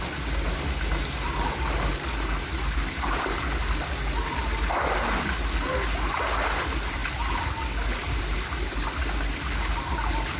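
Swimming-pool water trickling and lapping steadily, with two brief splashes a little past halfway through.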